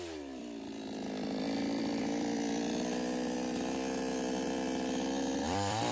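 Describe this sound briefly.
Two-stroke Newwest chainsaw with a 22-inch bar cutting through a thick sonokeling (Indian rosewood) trunk.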